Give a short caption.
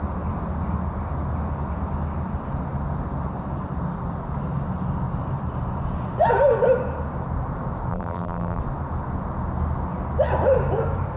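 Steady high-pitched chorus of crickets and other insects, with a low steady hum underneath.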